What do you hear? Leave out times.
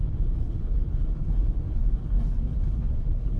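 Steady low rumble of a car driving along a sealed road: engine and tyre noise, with no clear changes.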